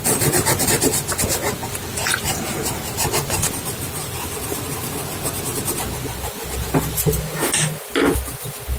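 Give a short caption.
Coloured pencil scratching faintly on sketchbook paper in many short, repeated shading strokes.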